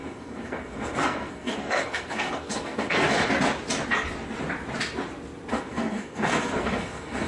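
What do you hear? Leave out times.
Kitchen cabinet and kitchenware being rummaged through: irregular knocks, clinks and scrapes as someone hunts in a low cupboard.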